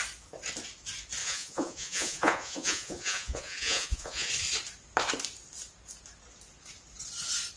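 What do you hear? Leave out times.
Small knife shaving thin cuts off a balsa-wood propeller blade.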